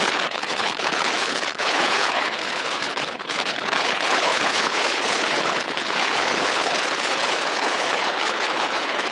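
Steady, loud rushing wind on the microphone with a crackly flutter, from moving along in the open air.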